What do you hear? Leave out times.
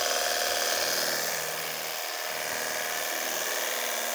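A 48 V cordless battery pressure washer running steadily: its small motor and pump whine, with the hiss of the water spray from a 40-degree nozzle hitting car panels. It is a low-pressure unit, which the owner puts at about 20–30 PSI.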